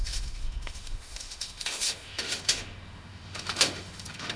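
A steel tape measure being handled and drawn up a wooden post: scattered rustles and several sharp clicks, over a low rumble that fades after about a second.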